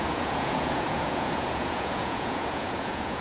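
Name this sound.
rushing noise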